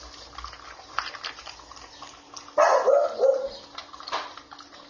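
American bully puppy giving a short run of barks about two and a half seconds in, among puppies eating, with sharp clicks of kibble and the steel food bowl.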